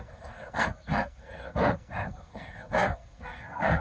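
A person blowing short puffs of breath at close range, about six or seven in a row, to blow ants off a picked raspberry.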